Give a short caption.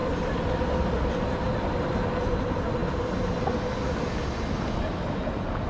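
Light rail tram running past with a low rumble and steady electric whines.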